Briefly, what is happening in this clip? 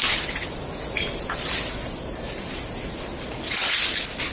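Steady high-pitched chirring of night insects, with scattered sharp knocks and scuffs on top.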